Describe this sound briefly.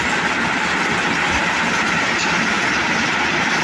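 Steady, even background noise with no speech: a continuous hiss with a faint low rumble underneath, unchanging throughout.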